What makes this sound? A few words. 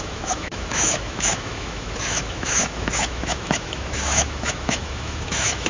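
vegetable peeler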